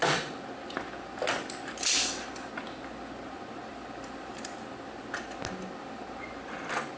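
A few faint, scattered clicks and knocks from a welding gun, its cable and metal on a workbench being handled, with one brief hiss about one and a half seconds in.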